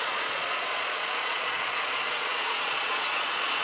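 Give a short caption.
Hand-held hair dryer running steadily with an even rushing whoosh.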